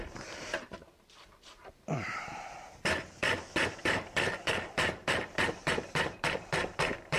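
Light hand handling noise, then from about three seconds in a steady run of sharp hammer taps on a sheet-aluminium rib, about four a second.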